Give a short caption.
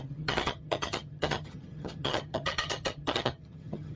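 Short bursts of wire-feed welder crackle as cross braces are tack-welded into a steel square-tube trailer frame, with sharp metal knocks between the tacks over a steady low hum.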